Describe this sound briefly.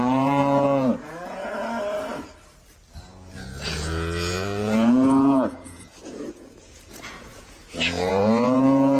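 Beef cattle mooing.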